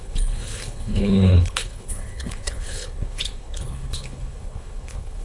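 Close-miked eating of fried chicken: the meat torn apart by hand and chewed, with scattered short clicks and smacks of the mouth. A short hummed voice sound comes about a second in.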